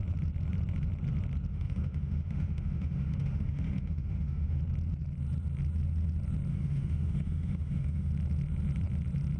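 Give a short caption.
Steady low rumble of wind buffeting a camera microphone carried on a bicycle at racing speed.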